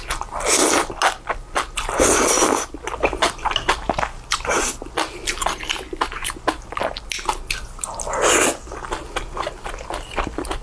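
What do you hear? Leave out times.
Close-miked eating of spicy noodle soup.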